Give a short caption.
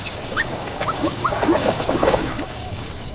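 Outdoor wildlife ambience.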